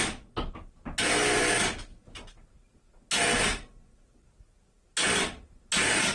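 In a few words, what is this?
power tool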